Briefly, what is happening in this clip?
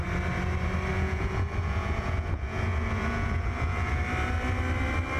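Formula Promotion single-seater's racing engine at full race pace on track, its pitch climbing through the gears and dropping as the car slows for corners, over heavy wind noise in the open cockpit.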